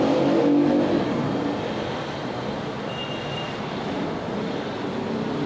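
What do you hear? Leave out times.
Road traffic noise.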